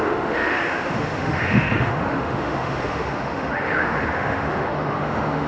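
A crow cawing three times, about a second apart, over a steady hiss of wind and water. A short, sharp bird call follows about three and a half seconds in, and a faint low hum comes in partway through.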